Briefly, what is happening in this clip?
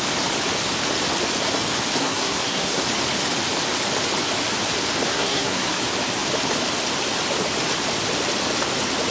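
Rainwater runoff rushing steadily down a small rocky cascade in an eroded gully, a constant loud water rush.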